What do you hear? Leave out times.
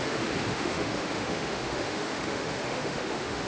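Fast, shallow mountain stream rushing over rocks: a steady wash of water.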